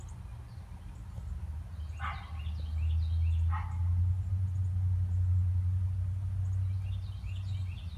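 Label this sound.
birds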